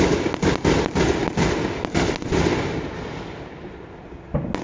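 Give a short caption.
Aerial fireworks bursting overhead in volleys of sharp cracks and bangs.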